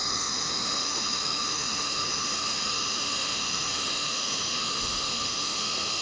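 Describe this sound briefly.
Steady chorus of Borneo rainforest cicadas: several high, even buzzing tones held without a break over a faint hiss.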